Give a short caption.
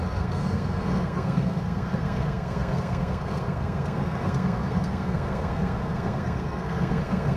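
Car driving at steady speed, its engine and tyre noise heard from inside the cabin as a continuous low rumble.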